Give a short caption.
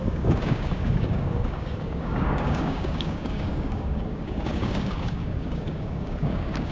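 Lagoon waterfront ambience: a steady low rumble of wind and lapping water around moored gondolas, with a few bird calls.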